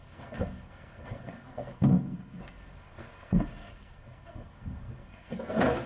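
Knocks and thumps of someone handling things and settling in at a desk: a sharp knock about two seconds in, the loudest, another about a second and a half later, then a longer rustling thump near the end.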